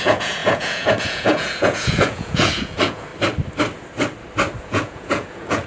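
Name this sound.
steam locomotive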